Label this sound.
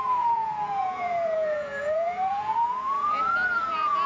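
siren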